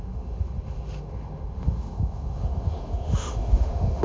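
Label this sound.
vehicle door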